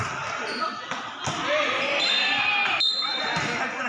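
Volleyball bouncing on a concrete court floor three times, with people shouting and talking around it.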